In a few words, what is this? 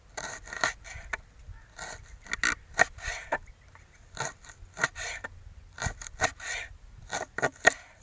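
knife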